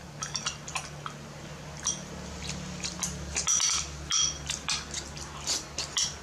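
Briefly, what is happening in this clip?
Metal spoon clinking and scraping against a ceramic bowl in many short, irregular taps, with a steady low hum underneath.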